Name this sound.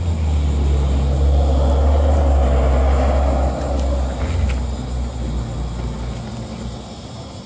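vehicle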